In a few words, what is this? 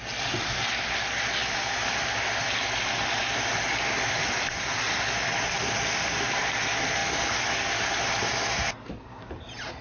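faucet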